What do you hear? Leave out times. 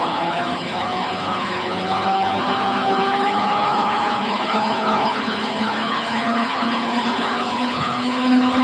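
Tower crane's electric drive motor whining as the crane moves.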